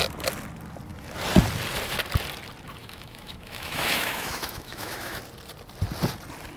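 Plastic bag crinkling and rustling around a winch as it is lifted out of its cardboard box and foam packing, with several sharp knocks and thumps of the box and packing.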